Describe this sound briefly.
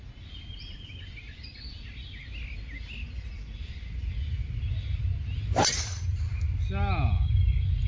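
Golf driver striking a ball off the tee.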